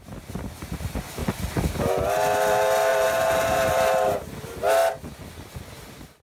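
Steam locomotive 3016 running past with its exhaust beating, then sounding its steam whistle: one long blast of several notes together lasting about two and a half seconds, then a short blast, before the sound cuts off abruptly.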